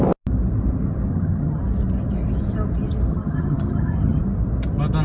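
Steady road and engine noise of a car driving, heard from inside the cabin. A voice is heard briefly at the start, and faintly again near the end.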